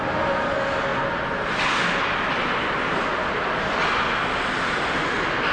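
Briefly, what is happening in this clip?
Ice hockey game sound in an indoor rink: a steady wash of skates on ice and arena noise, with stick and puck knocks.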